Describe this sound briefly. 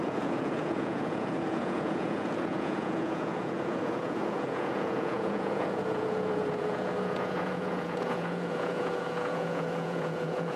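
Cabin noise of a Boeing 737-700 rolling on the ground, heard from a window seat over the wing.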